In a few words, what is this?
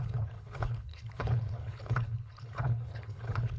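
paddling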